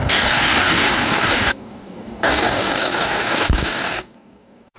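Two stretches of loud hissing noise. The first sits over a low rumble. The second, brighter one has a sharp thump about three and a half seconds in and fits a welding arc crackling. It then drops to near silence.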